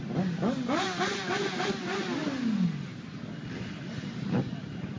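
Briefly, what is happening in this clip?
A crowd of motorcycles idling and creeping along in a dense pack, with riders blipping their throttles.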